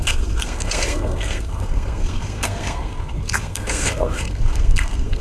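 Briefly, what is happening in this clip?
Close-miked chewing and crunching of spicy snack food: irregular crisp crunches and wet mouth clicks, a few louder bites standing out, over a steady low hum.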